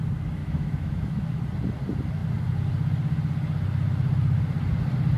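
Diesel freight locomotives approaching, a low pulsing engine rumble growing steadily louder.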